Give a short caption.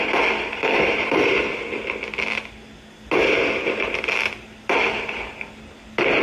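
Fireworks display: a string of bursts, each a sudden bang that fades off into crackle.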